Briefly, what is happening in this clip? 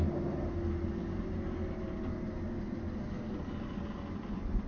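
Electric tram running on its rails, a steady low rumble with a motor whine that shifts in pitch.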